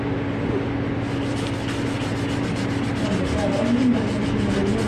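Paintbrush loaded with poster paint scrubbing across paper in quick, repeated strokes, starting about a second in. A steady low hum runs underneath.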